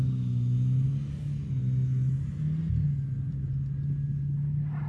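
A motor vehicle's engine running with a low, steady hum, its pitch briefly stepping up and back about three seconds in.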